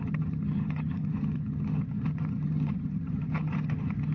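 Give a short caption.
Longboard wheels rolling over asphalt, heard from a camera mounted on the board's deck: a steady, loud low rumble with frequent small clicks.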